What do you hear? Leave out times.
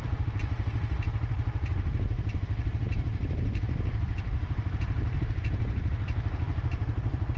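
Suzuki GSX-R motorcycle engine idling steadily while stopped.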